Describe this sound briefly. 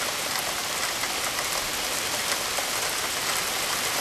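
Steady rain ambience, a recorded rain-sounds track laid over the video as background.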